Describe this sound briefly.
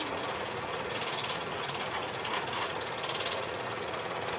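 Home-movie film projector running with a fast, steady mechanical clatter.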